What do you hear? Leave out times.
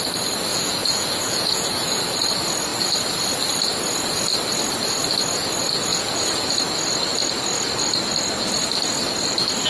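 Insects chirping in a fast, regular rhythm over a steady rush of water.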